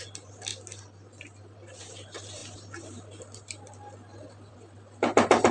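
Silicone spatula scraping faintly as cake batter is smoothed in a paper-lined metal baking tray, then, about four and a half seconds in, a quick run of loud knocks as the tray is tapped on the table to knock the air bubbles out of the batter.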